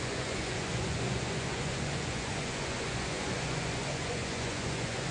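The Rain Vortex, a seven-storey indoor waterfall, pouring down into its basin: a steady, even rush of falling water.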